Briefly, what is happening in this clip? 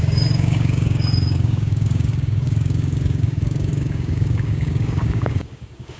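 A pickup truck's engine pulling under load up a steep unpaved hill, growing louder as it comes close and passes.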